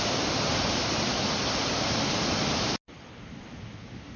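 Rushing water of a river in flood from heavy rains, a loud steady rush that cuts off abruptly about two and a half seconds in and resumes much quieter, with a low rumble.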